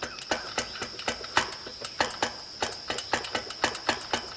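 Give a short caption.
Yamaha RD400 two-stroke engine being turned over slowly by hand on the kickstarter.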